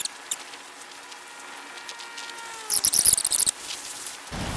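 Sped-up, high-pitched audio from a fast-forwarded stretch of hand-digging in sand: short squeaky chattering chirps, two quick ones near the start and a longer burst about two and a half seconds in, with a few thin tones sliding downward just before it, over faint hiss.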